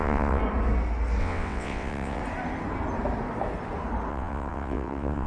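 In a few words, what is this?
street traffic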